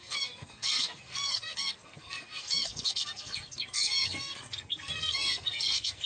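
Zebra finches in a colony calling: many short, repeated calls from several birds at once, coming in bunches about every second.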